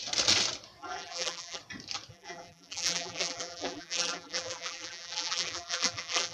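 Butter paper crinkling and rustling in a run of irregular crackles as hands roll a jam-spread sponge cake up inside it and press the sheet around the roll.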